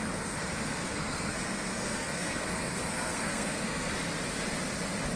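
Steady rushing outdoor noise with a deep rumble and no distinct events.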